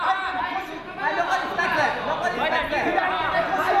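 Several people's voices calling out and talking over one another in a large hall.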